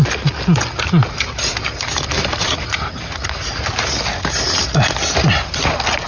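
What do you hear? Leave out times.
Open-mouthed chewing and lip-smacking on roasted duck meat, with the carcass being torn apart by hand.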